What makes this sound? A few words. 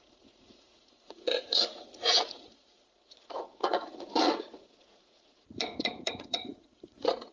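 spoon and pot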